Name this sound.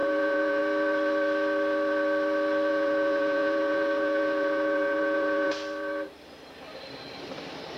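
train horn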